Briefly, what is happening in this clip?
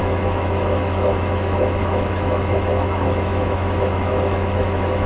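Steady electrical mains hum: a constant low buzz made of several steady tones, with nothing else standing out.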